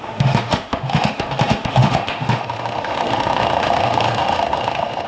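OXO pump-action salad spinner: the pump knob is pressed down repeatedly, each stroke clacking, then the basket spins on with a steady whir.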